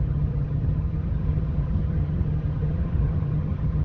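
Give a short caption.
Semi-truck's diesel engine running at low revs while the truck creeps across a yard, a steady low rumble heard from inside the cab.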